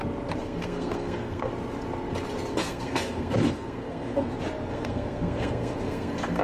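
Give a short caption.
Plastic control-panel cover of a Honda EU2000i inverter generator being handled and pressed back into its housing: scattered light clicks and knocks of plastic.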